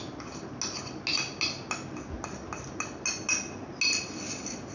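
Metal spoon tapping and scraping against the inside of a ceramic bowl, a string of irregular light clinks as powder is knocked out of it.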